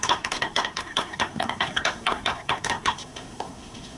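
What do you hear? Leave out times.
Tableware sounds of plating food and mixing a protein shake: utensils clicking against ceramic plates and a glass in two quick runs, with a soft hiss of protein powder being poured into the glass.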